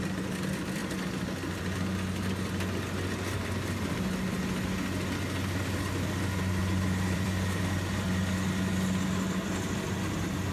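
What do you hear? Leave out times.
Kubota rice combine harvester's diesel engine running steadily under load while it harvests, a continuous low drone.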